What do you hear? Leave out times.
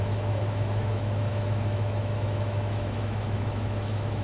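Steady low hum of kitchen machinery such as an exhaust fan.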